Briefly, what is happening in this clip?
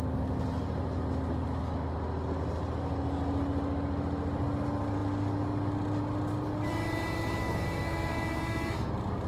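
Interior sound of a KiHa 126 series diesel railcar under way: a steady low hum, with the engine note rising slowly as the train picks up speed.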